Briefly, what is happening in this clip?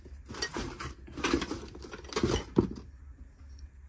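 Old metal platters and trays being handled and shifted.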